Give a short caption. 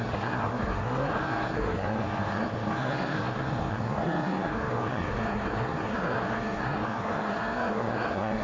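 Steady engine drone with an even rushing noise and a low hum, unchanging throughout.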